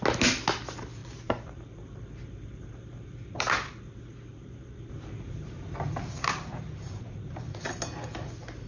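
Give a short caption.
Handling noise from the solar street light, its paper leaflet and bag of bolts on a wooden table.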